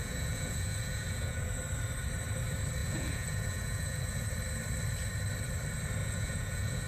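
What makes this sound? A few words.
torch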